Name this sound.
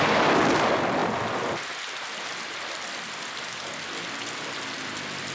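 thunderstorm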